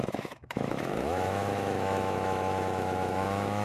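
Ohlsson & Rice Compact III 21cc two-stroke chainsaw engine starting for the first time after its carburetor diaphragm was replaced. It catches within the first second and revs up, its pitch climbing, then runs steadily at high speed.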